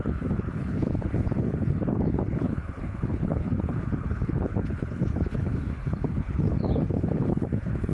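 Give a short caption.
Wind buffeting the microphone in gusts, over the distant engines of a twin-engine jet airliner taxiing onto the runway.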